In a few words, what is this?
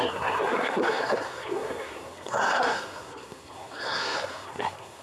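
canoe paddle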